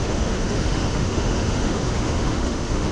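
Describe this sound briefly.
Steady rush of wind on the camera microphone of a Royal Enfield Continental GT 650 cruising at highway speed in sixth gear, with the motorcycle's engine and road noise mixed in.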